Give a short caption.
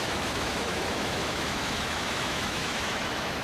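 Shinkansen train passing through the station at high speed: a loud, steady rushing roar of air and wheels on rail.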